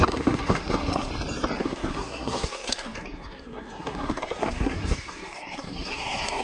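Santa Cruz Nomad mountain bike riding down a rocky trail: a dense clatter of tyres on stones and the bike rattling, over a low rumble on the camera microphone. It eases off briefly twice.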